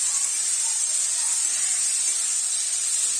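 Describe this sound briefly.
Potatoes and tomatoes frying in hot oil in a kadai, sizzling steadily while they are stirred.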